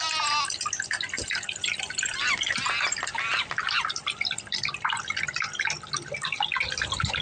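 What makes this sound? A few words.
water fountain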